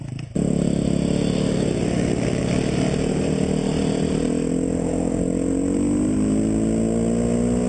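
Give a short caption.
Dirt bike engine heard from on board the bike, revving up and down as it rides through the gears, with steady wind and road rush.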